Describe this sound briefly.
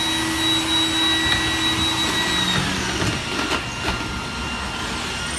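iRobot Roomba 980 robot vacuum running, its motor a steady whine over brush and suction noise.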